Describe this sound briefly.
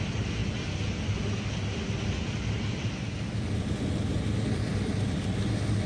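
Heavy harvest machinery running steadily: a deep engine hum under a broad rushing hiss.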